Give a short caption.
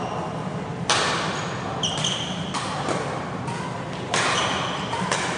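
Badminton rackets hitting the shuttlecock in a doubles rally: a string of sharp cracks.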